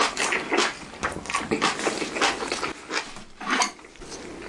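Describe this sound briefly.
Close-miked chewing and crunching of napa cabbage kimchi with white rice: a dense run of wet crunches.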